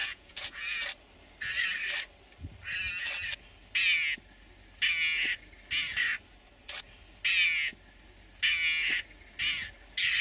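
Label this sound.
animal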